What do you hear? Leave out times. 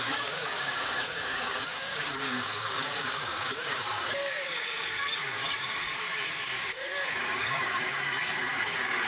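Angle grinder with a thin cut-off disc cutting through 10 mm steel plate: a steady motor whine under a gritty hiss of the disc on steel, dipping and wavering slightly as the cut is worked.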